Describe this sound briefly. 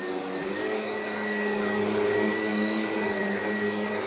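Oreck upright vacuum cleaner running steadily as it is pushed over carpet: a motor hum with a thin high whine.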